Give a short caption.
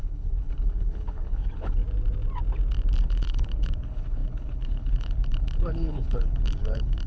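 Inside-the-cabin drone of a car driving on snowy streets: engine hum and tyre rumble.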